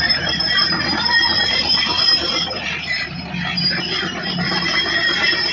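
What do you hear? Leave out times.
JCB tracked excavator driving on its steel crawler tracks: the undercarriage squeals steadily over the engine running.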